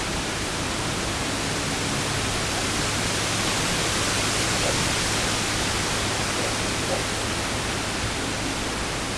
Vinarje, Maribor, Slovenia - corners for one minute
one minute for this corner - Vinarje
24 August 2012